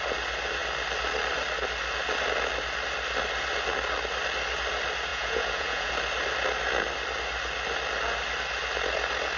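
Steady static hiss from a portable shortwave radio's speaker while it is tuned across the shortwave band with no station coming in, over a faint low buzz.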